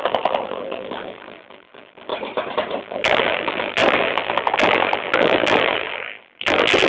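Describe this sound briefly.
Gunfire in a heavily overloaded, distorted recording.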